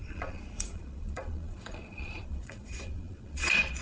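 Small metal clicks and ticks of an adjustable wrench working on a bicycle's bottom-bracket locknut, then one loud sharp metal click near the end as the nut breaks loose.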